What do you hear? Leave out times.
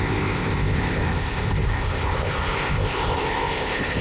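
Gusty wind buffeting the phone's microphone in heavy rumbles.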